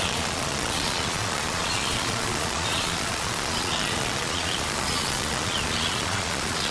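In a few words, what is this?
bird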